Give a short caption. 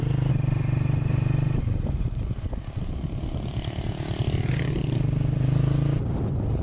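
A 125 cc motorcycle engine running under way, heard from the rider's seat.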